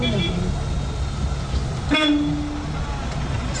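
A vehicle horn toots once about two seconds in, a single steady note just under a second long, over the low, steady running of a vehicle's engine heard from inside the cabin.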